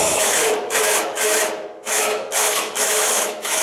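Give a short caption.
DeWalt DCD780 cordless drill driving a 120 mm bi-metal hole saw against a steel drum in high speed (2nd gear), run in about seven short bursts as the trigger is pulled again and again. The saw stalls in the steel and the drill's clutch, set to its highest torque rather than drill mode, slips and ratchets instead of turning it. At this speed the bi-metal saw won't cut.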